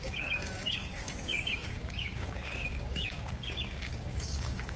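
A small songbird chirping: short notes repeated about twice a second, stopping about four seconds in. A low steady rumble runs underneath.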